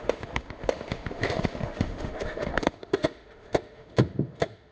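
Running footsteps and rustling over the forest floor, then a string of sharp, irregular pops from shooting-game guns being fired.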